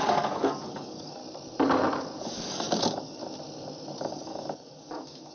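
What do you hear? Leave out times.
Coins clattering into a counter's pass-through tray.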